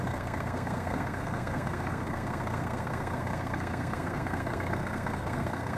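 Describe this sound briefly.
City transit bus idling, its engine giving a steady low hum that does not change.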